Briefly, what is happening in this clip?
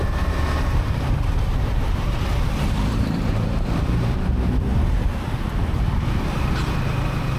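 Yamaha XSR 155's single-cylinder engine running under way, its pitch rising several times as it accelerates through the gears.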